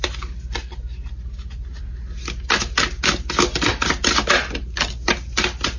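A deck of cards being shuffled by hand: a few light card clicks at first, then about halfway in a quick run of sharp card snaps lasting about three seconds.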